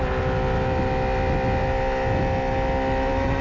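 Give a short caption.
Suzuki GSX-R 600 SRAD's inline-four engine running under way, its note climbing and easing off several times.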